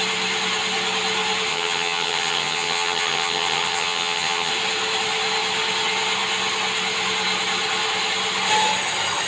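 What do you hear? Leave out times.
Large sawmill band saw cutting through a red meranti beam: a steady, loud hiss of the blade in the wood with a hum underneath.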